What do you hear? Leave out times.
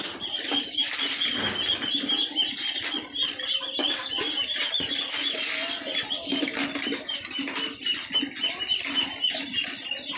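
Water splashing and pattering in irregular bursts as it is poured from a dipper over a bicycle and runs onto the ground, with a steady high-pitched chirping behind.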